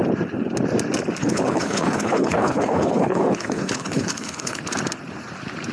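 Mountain bike rattling and clattering at speed over a rough dirt downhill trail, with tyres on loose ground and wind on the microphone; the clatter eases off about halfway through.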